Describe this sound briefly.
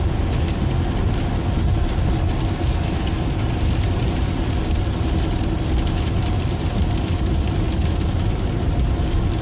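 Steady road and tyre noise inside an electric Tesla's cabin while driving on a rain-soaked highway: a constant low rushing with the hiss of wet tyres and faint crackling.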